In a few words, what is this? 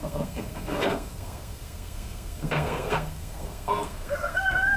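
rooster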